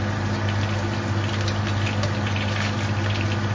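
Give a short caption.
Fish head and fish pieces frying in oil in a wok: a steady sizzle over a low, steady hum.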